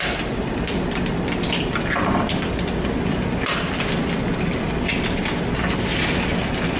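Onion frying in oil in a nonstick pan with a steady sizzle, broken by several sharp knocks as eggs are cracked against the pan; the loudest knock comes about three and a half seconds in.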